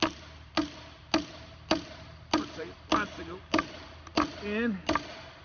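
A 4-pound hammer striking a wedge driven into an ash log to start the split: about ten sharp, evenly spaced blows, a little over one and a half a second.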